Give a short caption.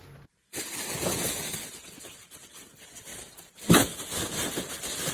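Rustling and rubbing of plastic bags, clothes and a plastic box as belongings are rummaged through and sorted by hand.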